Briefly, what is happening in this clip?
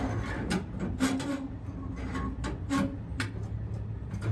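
Semi-truck diesel engine running steadily, with about a dozen irregular sharp knocks and clicks of metal being handled.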